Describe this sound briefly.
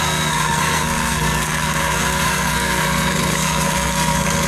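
Proxxon bench drill's electric motor running steadily, a low hum with a higher whine over it.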